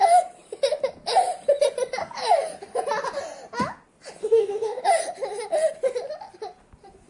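A young child laughing and giggling in repeated loud bouts, close to the microphone, cutting off abruptly near the end.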